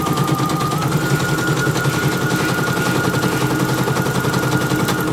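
CNY portable computerized embroidery machine stitching through thick foam for 3D puff embroidery: rapid, steady needle strokes over a motor whine that steps up in pitch about a second in, running without knocking on the thick-material setting. It stops abruptly near the end as the thread breaks.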